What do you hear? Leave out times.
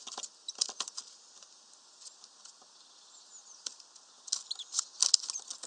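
Small birds, greenfinches and a tit, feeding at a mesh bag of nuts: an irregular run of sharp ticks, taps and rustles from beaks pecking the nuts through the netting and feet shifting on the wooden perch, with faint high chirps behind.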